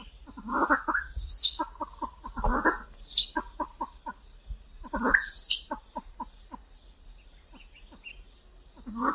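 Silver pheasant calling: a running series of quick, low clucking notes, broken by four louder, harsher calls. Short high squeaky notes come with the second, third and fourth of these.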